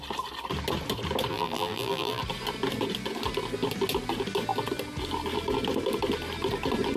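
Wire whisk beating raw eggs in a bowl: quick, uneven clicking and tapping of the wires against the bowl, several strokes a second.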